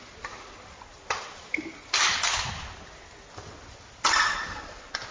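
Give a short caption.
Badminton rally: a string of sharp racket strikes on the shuttlecock, irregularly spaced.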